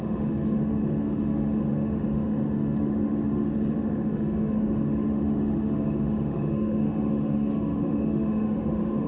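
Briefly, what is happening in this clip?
Airbus A320 cabin noise from a window seat: a steady jet-engine and airflow drone with a low hum and a slow throb in it.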